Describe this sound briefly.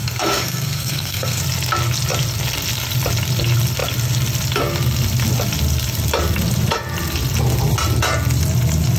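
Sliced onions and whole spices sizzling in hot oil in a stainless steel pot, stirred with a metal slotted spatula that clinks sharply against the pot now and then. The onions are being fried lightly, only softened and not browned.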